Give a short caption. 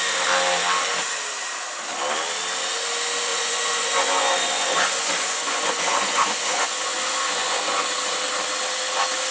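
Corded electric drill running as it bores holes into a wooden board, its motor whine steady.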